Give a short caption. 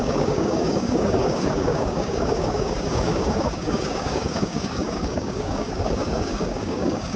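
Strong wind buffeting the microphone together with choppy water rushing and splashing along a small sailboat's hull under sail, a steady loud noise throughout.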